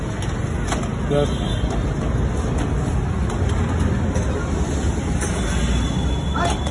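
Steady low street rumble of road traffic, with brief snatches of voices.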